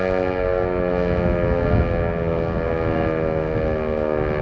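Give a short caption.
American Signal T-121 outdoor warning siren winding down, its loud tone falling slowly and steadily in pitch.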